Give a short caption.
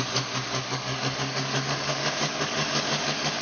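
International 1066 diesel pulling tractor's engine running with a pulsing, uneven beat.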